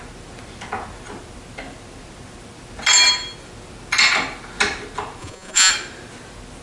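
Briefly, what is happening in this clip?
Irregular metal clanks and clinks as steel bar stock and the vise of an old power hacksaw are handled and set up, with the saw not running.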